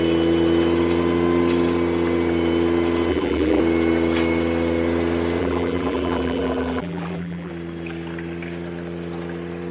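Ventrac 4520Z compact tractor running steadily with its power rake attachment churning through gravel, with a few faint gravel clicks. About seven seconds in, the sound drops suddenly to the same machine heard quieter and farther off.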